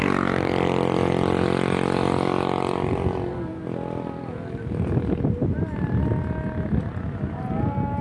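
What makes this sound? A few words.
motor scooter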